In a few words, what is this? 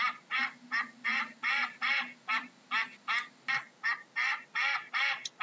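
duck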